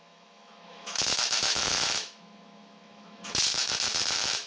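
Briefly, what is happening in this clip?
Eastwood MIG 175 welder laying short MIG tack welds on a steel grate.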